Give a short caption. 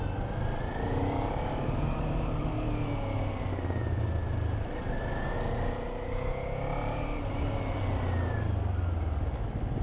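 Kawasaki Z400 parallel-twin engine through its stock muffler, heard from the rider's seat while riding. Its pitch rises and falls several times as the throttle opens and closes, over steady wind rush.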